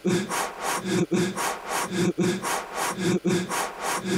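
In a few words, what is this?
breath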